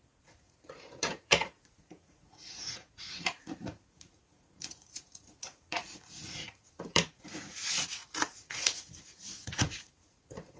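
Bone folder rubbing along a clear acrylic ruler to score 65 lb cardstock, in short scraping strokes with scattered light clicks and taps of paper and ruler on the table.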